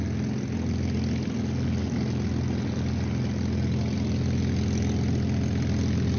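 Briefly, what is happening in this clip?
Packard Merlin V-12 engines of P-51 Mustang fighters running at taxi idle, propellers turning, as the aircraft taxi past one after another. The engine note is steady and low.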